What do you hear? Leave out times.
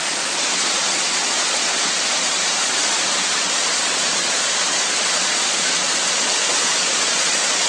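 Small waterfall cascading over rock ledges into a stream: a steady, even rush of falling water.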